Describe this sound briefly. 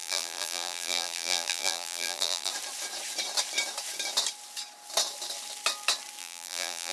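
Egg fried rice sizzling in a wok as a metal ladle scrapes and clatters against the pan in quick, repeated stir-fry strokes.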